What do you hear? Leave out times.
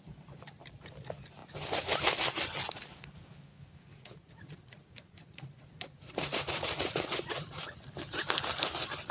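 Grey francolins dust-bathing in dry soil.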